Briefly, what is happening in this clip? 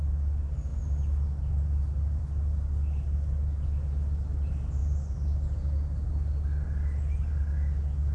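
Outdoor ambience of a steady low rumble, with a few faint high bird calls now and then.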